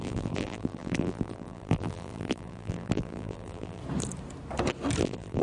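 Handling noise from a live clip-on microphone being passed from hand to hand and fastened to a shirt: irregular rustling and scraping with sharp clicks and knocks.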